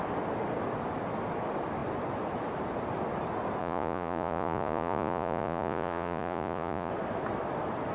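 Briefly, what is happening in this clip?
Insects calling steadily.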